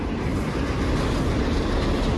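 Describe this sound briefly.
Double-stack container freight cars rolling past, their steel wheels running on the rails in a steady rushing rumble that grows gradually louder.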